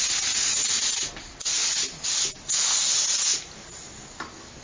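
Compressed-air paint spray gun hissing in three bursts of about a second each, with short gaps between them, as it lays base coat on a plastic bumper.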